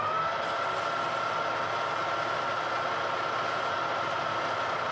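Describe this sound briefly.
Workshop machine tool starting up.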